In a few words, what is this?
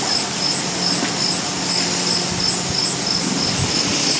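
cricket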